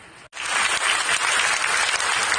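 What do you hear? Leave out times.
A large audience applauding.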